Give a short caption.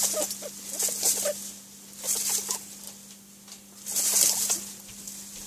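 Baby French Angora rabbits squeaking and stirring in their nest of fur and hay.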